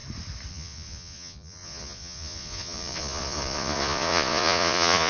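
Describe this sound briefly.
World Class 'Fireball' mini fountain firework burning, a rushing hiss of spraying sparks.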